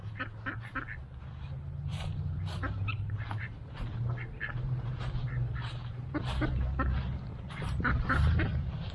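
A mixed flock of backyard poultry, ducks and guinea fowl among them, calling with many short, repeated calls over a steady low rumble.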